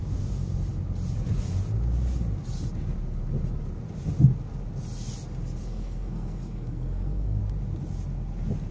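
Low, steady rumble of a BMW X6 driving slowly over muddy off-road ruts, heard from inside the cabin, with a single sharp thump about four seconds in.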